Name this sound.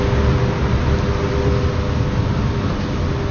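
machinery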